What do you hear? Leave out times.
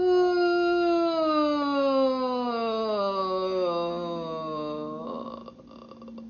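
A woman singing a slow, relaxed downward siren.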